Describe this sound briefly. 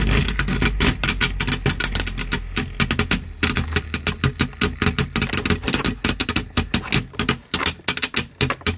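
Two Beyblade Burst tops, the LED Fornious and Cobra, spinning against each other in a plastic stadium and striking in a rapid, uneven run of clicks that come faster and closer together as the battle goes on.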